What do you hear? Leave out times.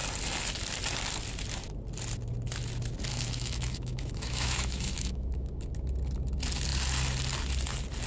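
Clear plastic wrapping crinkling in irregular bursts with short pauses as hands grip, squeeze and turn a plastic-wrapped package.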